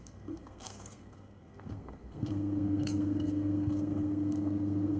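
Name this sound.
hum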